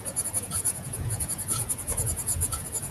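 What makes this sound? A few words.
pencil writing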